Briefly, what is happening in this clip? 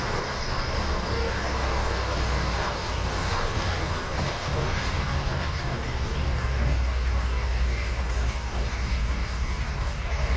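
1996 Chevy K1500's 6.5-litre turbo diesel running through a straight-piped 4-inch turbo-back exhaust: a deep engine rumble under a high turbocharger whistle.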